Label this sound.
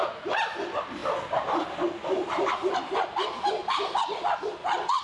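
chimpanzee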